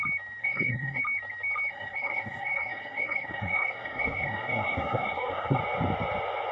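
Slow-scan television (SSTV) signal in PD120 mode: a high tone flicking between two pitches, with a short lower sync blip about twice a second. From about three and a half seconds in, the tone weakens under rising hiss. Irregular low thumps run beneath it.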